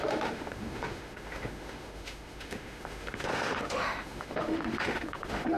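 Light clicks, taps and knocks of toy cake pieces and doll dishes being handled on a doll table, with a brief soft child's voice near the end.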